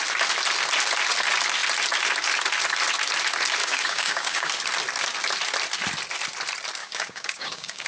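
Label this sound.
audience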